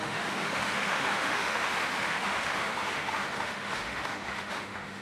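A large audience applauding: many hands clapping together, which gradually fades away in the last couple of seconds.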